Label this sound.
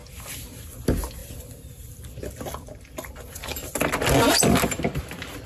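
door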